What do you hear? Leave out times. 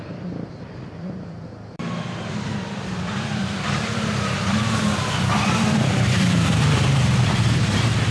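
Renault Clio RS Cup race cars' engines at speed, in several cut-together passes.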